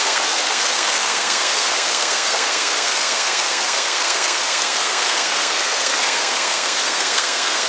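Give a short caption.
Steady rain falling: an even, unbroken hiss of countless drops, bright and light, with little low rumble.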